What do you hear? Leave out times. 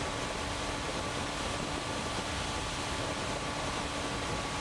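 Model flying wing's motor and propeller heard from the aircraft itself: a steady whine over wind rush.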